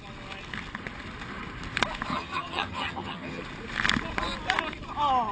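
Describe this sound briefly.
Oars of a coastal rowing boat splashing through choppy water.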